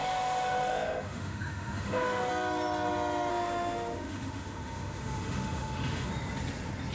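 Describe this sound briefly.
Canadian Pacific freight locomotive horn sounding four long blasts as the train approaches the crossing. Under the horn and after it comes the rumble of the diesel locomotives and the clatter of the autorack cars' wheels passing close by, growing louder.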